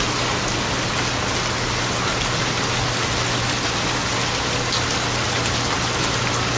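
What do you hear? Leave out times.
Steady rain falling, a dense even hiss with a few single drops ticking through it.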